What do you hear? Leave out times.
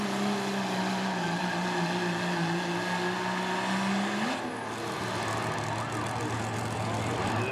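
Dodge Ram pickup's turbocharged Cummins inline-six diesel at full throttle, pulling a weight-transfer sled. Its pitch sags slowly as the sled's load builds.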